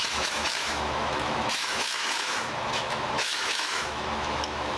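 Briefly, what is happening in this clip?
A steady machine hum runs throughout.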